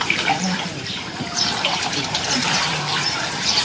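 Water splashing and dribbling as a plastic basket is dipped into a shallow tank and lifted out, with water running off it.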